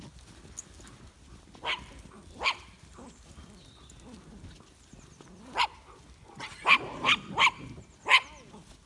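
A small dog barking at sheep to drive them along: a few single barks, then a quick run of five barks over the last three seconds.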